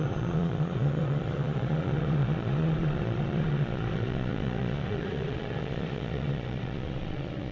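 Steady low aircraft engine drone with a faint, slowly rising whine, starting abruptly and slowly fading.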